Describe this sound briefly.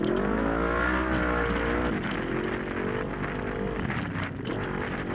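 A 1000 cc side-by-side UTV engine racing flat out, revving up and backing off again and again through the turns, heard from the cockpit. Under it runs a steady rush of wind and brush, with occasional knocks from the rough trail.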